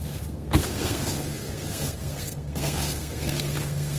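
Used jackets being handled and shifted in a clothing bin, fabric rustling over a steady low hum, with one short knock about three-quarters of a second in.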